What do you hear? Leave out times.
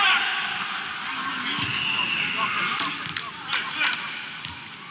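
Indoor volleyball match: a volleyball being struck and bouncing amid voices and shouts from the crowd and players.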